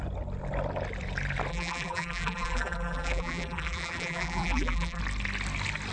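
Underwater noise picked up by a camera in its housing: a steady crackling water hiss over a low hum.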